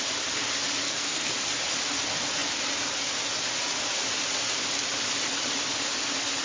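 Torrential thunderstorm rain pouring down in a loud, steady hiss.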